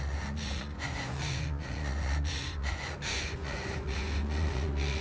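A woman's rapid, panicked breathing, in quick strokes about four a second, over a low steady drone.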